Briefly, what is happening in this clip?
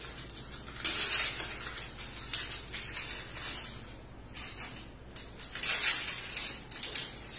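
Crinkling and rustling of a small plastic or paper wrapper being handled and opened by hand, in two spells.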